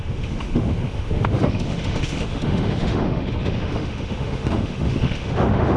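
Wind buffeting an action camera's microphone on a fast mountain-bike descent, over the rumble of tyres on dirt singletrack. Short clicks and knocks come through several times as the bike rattles over bumps.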